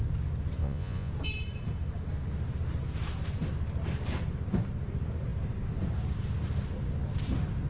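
Steady low rumble under street-market crowd noise, with scattered knocks and clatter.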